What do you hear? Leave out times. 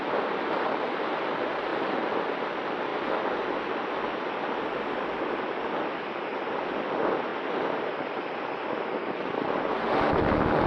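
Airflow rushing past a Cularis electric motor glider's onboard camera as it glides with the motor off.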